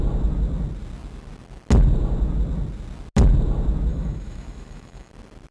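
Three loud, deep cinematic boom hits: one at the start, one about one and a half seconds in and one about three seconds in. Each fades away slowly, with a long bass tail.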